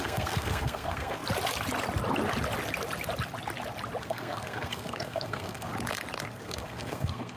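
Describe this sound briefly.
Kayak paddling on calm water: paddle blades dipping and splashing.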